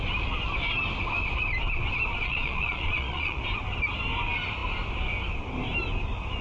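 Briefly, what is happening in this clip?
Osprey calling.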